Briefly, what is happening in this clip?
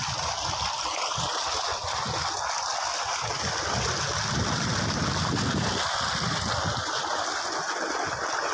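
Tubewell water gushing and gurgling into a muddy pool, a steady rushing hiss.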